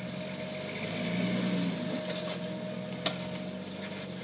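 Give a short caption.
Jeep Cherokee XJ engine running at low crawling revs, rising and falling in swells as the truck climbs over boulders, with a few sharp knocks along the way.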